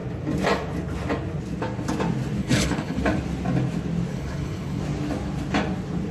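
Sharp clicks and clanks of hand tools and small metal parts being handled against a steel electrical panel enclosure, a few scattered knocks with the loudest near the end, over a steady low hum.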